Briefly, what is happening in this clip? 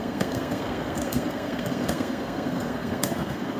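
Computer keyboard typing: a handful of scattered, irregular key clicks over a faint steady hiss.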